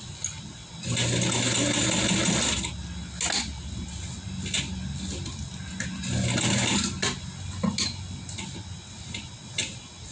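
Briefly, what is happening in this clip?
1957 Atlas straight-stitch sewing machine stitching in three short runs.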